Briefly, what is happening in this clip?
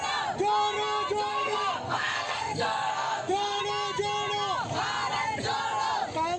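Crowd of marchers chanting political slogans in unison, the same shouted phrases repeating in a steady rhythm.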